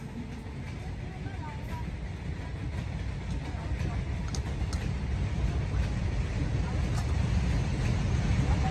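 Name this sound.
train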